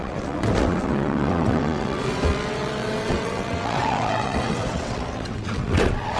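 Action-film soundtrack of a semi truck and cars on the highway: engines running and revving, their pitch rising, with tires squealing. Sharp knocks come about half a second in and again near the end.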